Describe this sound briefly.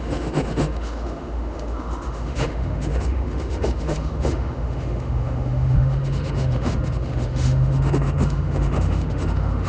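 Graphite pencil sketching on paper: faint, scratchy strokes of varying length.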